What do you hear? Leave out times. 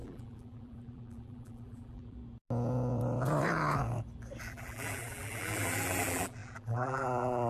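Serval growling and hissing over an onion held in its mouth.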